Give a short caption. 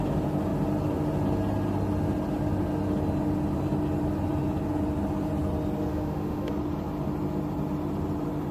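Bosch Serie 6 washing machine (WAT28490NL) spinning its drum on a spin-only cycle, the load pressed against the drum wall: a steady motor hum with drum rush that holds a constant pitch.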